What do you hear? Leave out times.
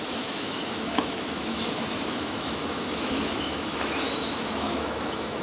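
A cicada calling.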